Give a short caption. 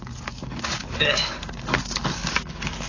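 Foil trading-card booster pack crinkling and crackling in the hands as it is worked and torn open, over a steady low hum.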